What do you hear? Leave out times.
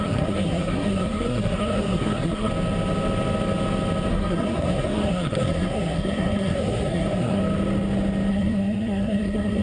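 Helicopter engine and rotor noise heard from inside the cabin in flight.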